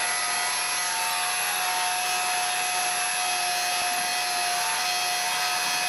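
Angle grinder with an abrasive disc grinding steel, running at a steady pitch: a constant whine over a rasping hiss that stops abruptly.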